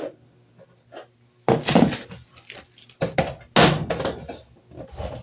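A handful of knocks and clunks from pliers and hands handling the sheet-metal back panel of an electric range, the loudest about four seconds in.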